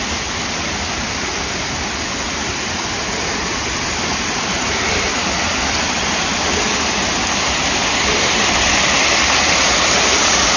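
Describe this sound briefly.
Small waterfall cascades on a mountain stream.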